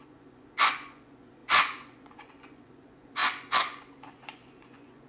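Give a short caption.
A can of compressed air being sprayed in about fifteen short, sharp hissing blasts at irregular intervals, shot through the vents of a smoke detector head to clear smoke-test aerosol out of its sensing chamber so it will not trigger again.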